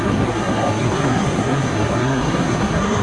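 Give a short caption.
Steady rushing outdoor background noise with a faint high whine in it.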